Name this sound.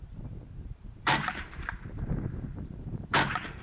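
rifle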